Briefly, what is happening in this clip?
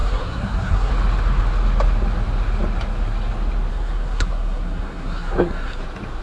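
Car driving on a wet road, heard from inside the cabin: a steady low engine and road rumble with tyre hiss.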